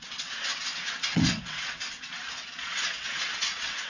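3/8-inch aluminum tubing drawn through a 3D-printed bearing-roller tube straightener: a continuous scraping, rubbing noise of the metal tube sliding between the rollers, starting a moment in, with a single knock about one and a half seconds in.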